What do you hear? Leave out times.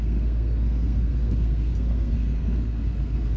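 Steady low rumble of a car driving on a wet road, heard from inside the cabin: engine and tyre noise.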